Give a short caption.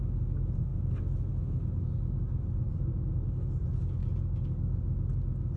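Car ferry's engines heard from inside the passenger cabin: a steady low drone and hum.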